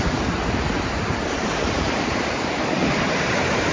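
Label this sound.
ocean waves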